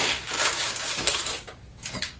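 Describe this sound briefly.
A wrapper crinkling as it is handled.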